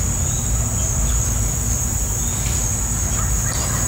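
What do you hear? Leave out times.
A steady high-pitched insect chorus.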